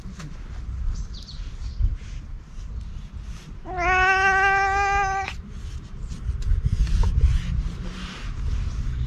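Brown tabby-and-white stray cat giving one drawn-out meow, about a second and a half long and steady in pitch, about three and a half seconds in.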